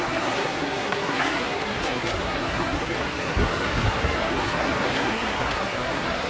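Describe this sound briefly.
Sea surf washing over a rocky shore, heard as a steady rushing noise.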